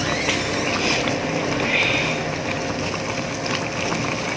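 Squid stew in a thin, watery sauce simmering in a wok: a steady, low bubbling.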